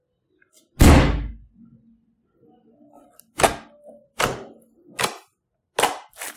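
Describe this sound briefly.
Hands squishing and poking a large pink slime, giving irregular clusters of wet crackles and pops as air pockets burst.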